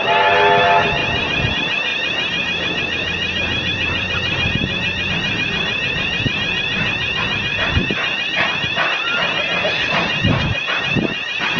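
Steam locomotive whistle sounding a chord of several notes, cutting off about a second in, over a railway level-crossing alarm ringing in a fast, steady repeating pattern that carries on all the way through. Low thumps from the passing train come in during the second half.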